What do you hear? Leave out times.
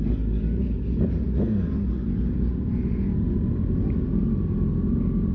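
Suzuki Hayabusa's inline-four engine running steadily at low revs as the bike rolls slowly at walking pace.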